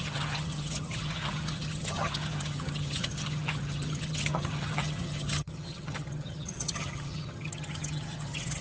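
Hands washing chopped green vegetable strips in a metal bowl of water: quick, irregular wet splashing and squelching over a steady low hum.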